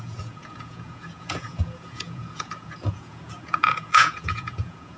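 Small plastic clicks and taps as the battery and back of an Alcatel 1 phone are handled and fitted, with one sharp plastic click about four seconds in.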